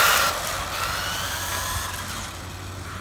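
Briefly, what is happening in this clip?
Electric motor of a Wltoys 144001 1:14 4WD RC car whining at high speed as it drives past, the pitch sliding down and fading away.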